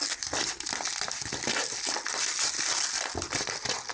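Brown paper mailer envelope being torn open and crinkled by hand: a dense, continuous paper crackle, louder near the end.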